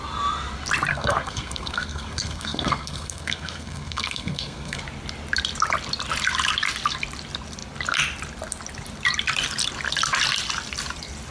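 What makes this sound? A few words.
water splashing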